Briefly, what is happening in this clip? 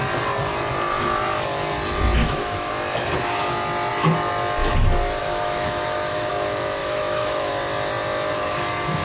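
A steady electric hum of a small motor, running unchanged throughout.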